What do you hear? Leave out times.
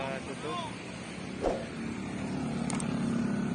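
Hill-climb traffic: a heavy Hino truck's diesel engine working steadily under load.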